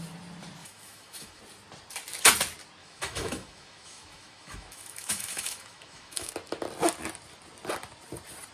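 Food-packing handling sounds on a stainless-steel kitchen counter: cling film crinkling around rice balls, packs and juice cartons set down with light knocks, and a canvas bag rustling. The sounds come as a scattering of short knocks and rustles, with the loudest about two and a half seconds in and about seven seconds in.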